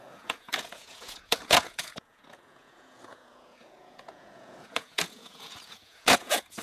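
Skateboard wheels rolling on concrete, broken by two clusters of sharp clacks and knocks, one about half a second in and a louder one near the end, when the board hits and grinds along a skatepark ledge.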